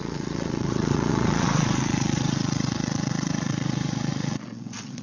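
A vehicle engine running steadily, growing louder over the first two seconds and then holding, before it cuts off abruptly about four and a half seconds in.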